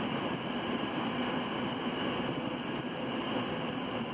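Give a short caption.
Alsthom NS 74 rubber-tyred metro train running through a tunnel, heard from inside the car: a steady, even running noise with no letup.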